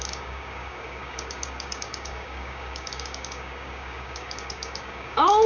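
Quick runs of small plastic clicks from the twist collar of a Maybelline Anti-Age Eraser concealer being turned to push product up to the sponge tip. Near the end comes a louder held whine-like tone that rises at first, then stays level for about a second.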